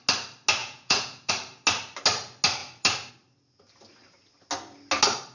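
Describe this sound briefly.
Small sledgehammer hitting hard at the centre hub in the bottom of a GE 15 kg washing machine's drum.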